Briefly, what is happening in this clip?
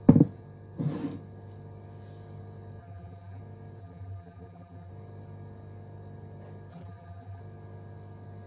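Steady electrical mains hum.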